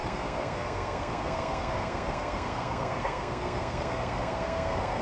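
Steady background noise with a faint, even hum running through it.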